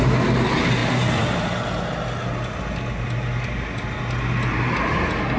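Road traffic passing close by, a steady rush of tyres and engines that swells just after the start and eases off through the middle, with a low steady hum under it.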